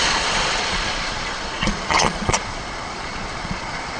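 Shallow ocean surf washing and fizzing around a camera held down in the whitewater, with a few short sharp splashes about two seconds in.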